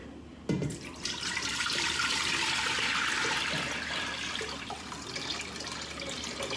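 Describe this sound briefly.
Chicken broth poured from a stainless steel bowl into a stainless steel pot.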